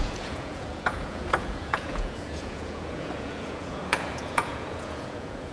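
Celluloid table tennis ball bouncing, six sharp clicks in all: four in the first two seconds and a quick pair a little after four seconds, over a steady hall hum.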